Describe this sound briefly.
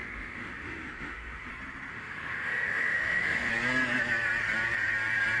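Dirt bike engine revving up and down, the pitch rising and falling with the throttle, heard from the rider's helmet camera.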